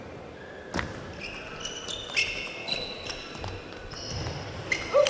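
Table tennis rally: sharp clicks of the celluloid-type ball off bats and table, with rubber-soled shoes squeaking on the court floor between shots. A louder hit comes near the end.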